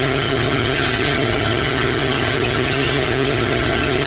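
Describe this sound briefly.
Steady mechanical hum of a lampworking torch setup and shop equipment running.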